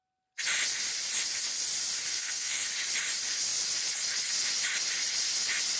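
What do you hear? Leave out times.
Compressed air hissing as it blows water out of a flooded, corroded cylinder head temperature sensor connector.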